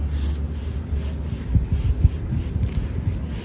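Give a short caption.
Gloved hand pulling and scraping weeds out of dry soil: scratchy rustling of roots, dead stems and earth, over a low rumble on the microphone.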